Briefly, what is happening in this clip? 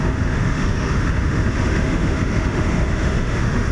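Snowmobile engine running at speed along a snow trail.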